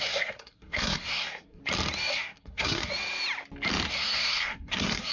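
Impact wrench spinning off wheel lug nuts in six short bursts, one after another. Each burst ends in a falling whine as the tool winds down.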